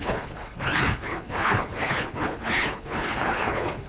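A damp cloth scrubbed back and forth over the fabric seat of a sofa, in about two rubbing strokes a second.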